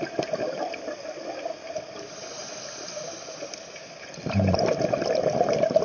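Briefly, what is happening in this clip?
Underwater bubbling and gurgling from a scuba diver's exhaled air bubbles, in two bursts.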